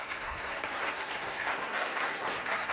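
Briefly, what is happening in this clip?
Audience applause, fading in and building up, with many individual claps.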